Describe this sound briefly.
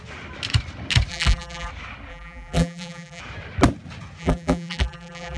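Aerial firework shells going off.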